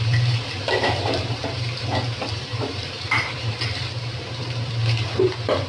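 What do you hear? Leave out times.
Pumpkin and onions frying in an aluminium karahi with a low steady sizzle. A spoon clinks against the metal pan a few times.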